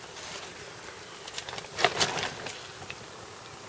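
Soft rustling and scraping of fingers working through loose garden soil, with a few short sharp scrapes, the loudest about two seconds in, over a faint steady hiss.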